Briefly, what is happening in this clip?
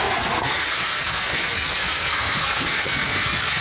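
Tropical-storm wind and heavy rain: a steady rush of noise, with gusts buffeting the microphone in an uneven low rumble.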